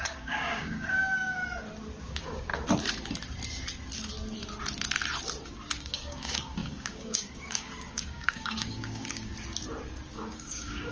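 Handling noises from wiring a half-horsepower water pump motor's stator: scattered clicks, taps and rustling of wire leads and plastic insulation between the fingers. A short bird call sounds about a second in.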